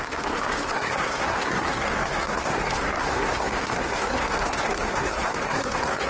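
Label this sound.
crowd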